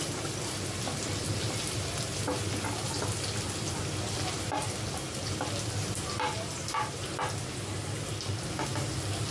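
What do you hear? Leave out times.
Sliced vegetables sizzling as they stir-fry in hot oil in a nonstick pan, with a steady hiss throughout. Sharp taps of a wooden spatula against the plate and pan come at irregular intervals through the first two-thirds.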